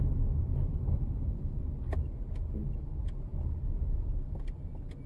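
Steady low rumble of a car driving at road speed, heard inside the cabin, with a few light ticks scattered through it.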